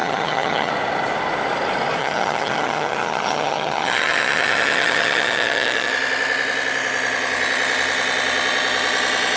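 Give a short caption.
Scale RC model trucks' simulated diesel engine sounds, changing abruptly from one clip to the next.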